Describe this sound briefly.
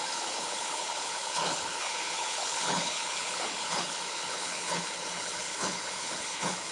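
Steam tank locomotive pulling away with a train of coaches: a steady hiss of steam, with a regular beat that quickens and grows louder as the train gathers speed.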